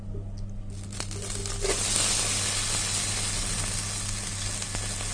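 Soaked basmati rice tipped into hot ghee with whole spices, sizzling. The hiss swells suddenly about two seconds in and stays loud and steady.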